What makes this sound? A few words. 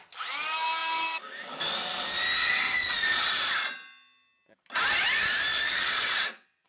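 circular saw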